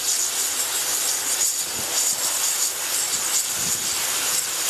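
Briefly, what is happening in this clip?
Dornier 328 turboprop's Pratt & Whitney Canada PW119 engines running on the ground: a steady, loud roar with a high turbine whine over it.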